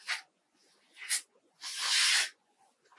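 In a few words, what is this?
razor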